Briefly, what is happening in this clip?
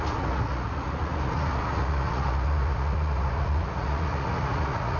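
Vessel's engine running with a steady low drone, heard from inside the wheelhouse.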